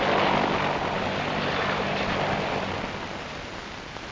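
Helicopters flying over: a steady rushing engine and rotor noise with a low hum beneath it, fading away about three and a half seconds in.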